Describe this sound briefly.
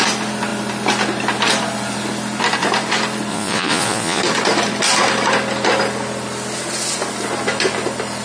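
Mini excavator's diesel engine running with a steady low hum, with irregular clattering, knocking and scraping throughout.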